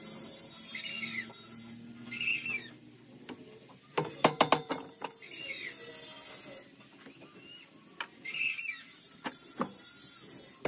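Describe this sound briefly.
Scattered knocks and clicks of hands and clamps on a wooden beam.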